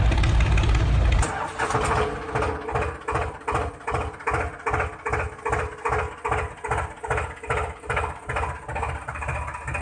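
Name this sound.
tractor engine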